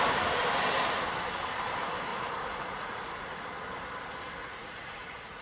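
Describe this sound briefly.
A car passing by on a wet, snowy road.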